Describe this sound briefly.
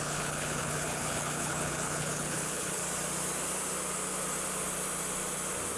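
Wood-Mizer LT40 band sawmill's engine running at full speed, driving the band blade through a pecan log on a thin skim cut, with a steady hiss over the engine.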